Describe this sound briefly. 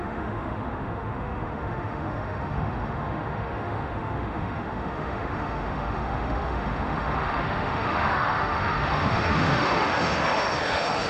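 Airbus A330-300 with Rolls-Royce Trent 700 turbofan engines on final approach.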